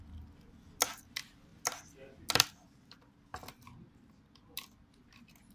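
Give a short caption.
Irregular sharp plastic clicks and taps from handling and prying apart a DPVR E3 VR headset's plastic headband and its cable parts.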